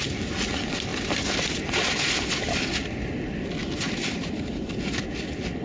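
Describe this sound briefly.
Dogs' paws digging and scraping into snow and frozen ground.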